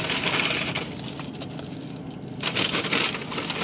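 Plastic zip-top sandwich bag crinkling as it is handled, in two spells of rustling: one lasting about a second, another from about two and a half seconds in.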